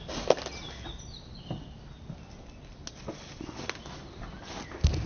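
Irregular footsteps and scuffs of someone walking through a doorway over a debris-strewn floor, with a few faint bird chirps about one and a half seconds in.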